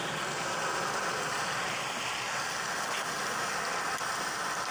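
Steady outdoor background hiss, with a sharp click about four seconds in and a fainter one about a second before it.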